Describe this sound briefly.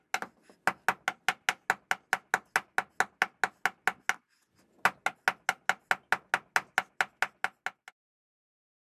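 Hammer blows on the top of a pressure-treated wooden dock piling, packing it down into the lake-bottom mud: two single blows.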